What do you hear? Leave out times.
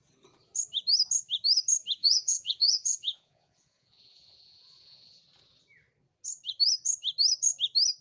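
Cinereous tit (gelatik batu, the Asian form of the great tit) singing.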